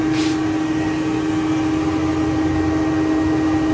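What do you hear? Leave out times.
Steady machine hum with one strong constant low tone and fainter tones above it, unchanging throughout; a few faint clicks come and go.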